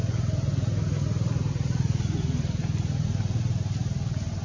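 Low, steady rumble of a motor vehicle engine running, easing off near the end.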